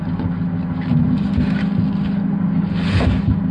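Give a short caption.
Kitchen knife cutting cabbage and garlic chives on a wooden cutting board: a few separate knocks of the blade on the board.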